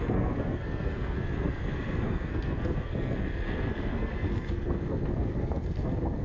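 Steady wind noise buffeting the microphone on an electric scooter moving at about 19 mph.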